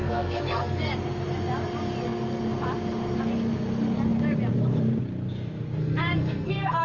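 A motor or engine running with a steady low hum under faint voices; it swells just before cutting off suddenly about five seconds in, and clear speech follows.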